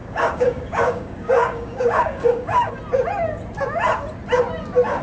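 Greyhounds shut in the starting boxes yelping and whining, short high calls about twice a second: the dogs' excitement just before the race starts.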